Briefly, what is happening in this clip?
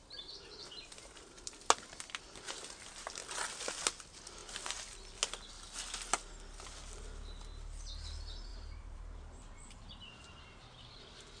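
Footsteps crunching over rubble and debris, with scattered clicks and snaps, while birds chirp faintly.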